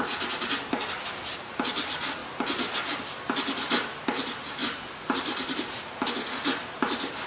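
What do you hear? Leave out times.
Pencil scratching on paper in many short, irregular strokes as words are written and lines and a curve are drawn.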